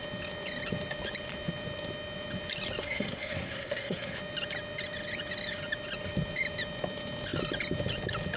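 Glass bottle of water heating in a frying pan on a gas stove as the water nears the boil: irregular small clicks and short squeaky chirps from the bottle and the hot pan, over a steady faint hum.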